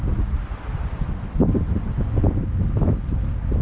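Wind buffeting the microphone: a loud, gusting low rumble, with some rustling.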